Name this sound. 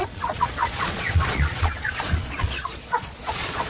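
chicken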